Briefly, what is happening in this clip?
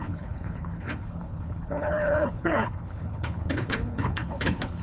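Backyard hens vocalizing.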